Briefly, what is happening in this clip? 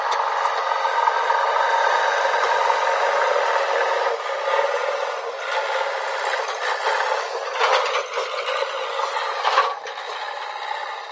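JCB 3DX backhoe loader's diesel engine running steadily, with occasional sharp knocks and clatter as the machine works.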